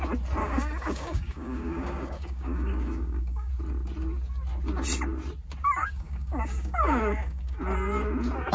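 Eight-day-old Jindo puppies crying for their absent mother: repeated short, high cries that bend up and down in pitch.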